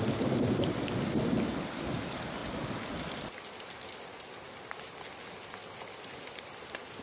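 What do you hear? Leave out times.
Steady rain falling in the forest, with scattered sharp ticks of drops, and a low rumble that comes in three spells.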